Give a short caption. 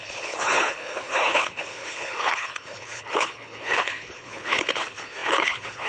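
Teeth biting into a dry, crunchy block of purple ice coated in milk powder.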